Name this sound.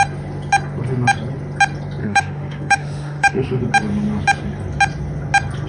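medical monitor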